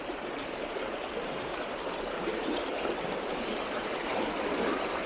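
Shallow mountain river running over stones: a steady sound of flowing water.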